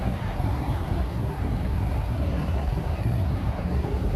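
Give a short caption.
Steady roar of water pouring over Horseshoe Falls, with wind buffeting the microphone in a deep flickering rumble.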